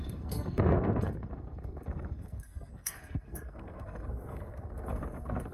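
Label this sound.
wind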